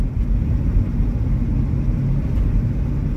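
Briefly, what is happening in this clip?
Steady low rumble of a car driving, heard from inside the cabin: engine and tyre noise on a wet road.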